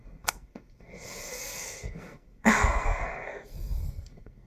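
A person breathing close to the microphone: a slow, soft breath in about half a second in, then a louder breath out that starts suddenly a little under two and a half seconds in and fades over about a second.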